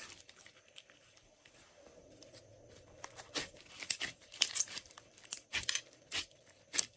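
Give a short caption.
Hands kneading, pressing and pulling a large mass of glossy and fluffy slime mixed with clay and foam beads in a glass dish, giving irregular sticky crackles, clicks and squishes. The crackling comes in dense bursts with quieter stretches of slower squishing between.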